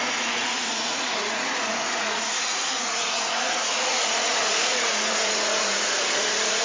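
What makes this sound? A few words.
tractor engine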